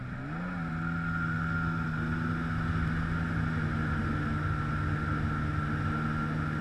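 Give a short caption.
Jet ski engine running under way, with water rushing and spraying under the hull.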